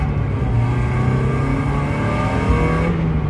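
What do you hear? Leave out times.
NA Mazda MX-5 Miata's four-cylinder engine with a resonator-deleted exhaust, heard from inside the cabin.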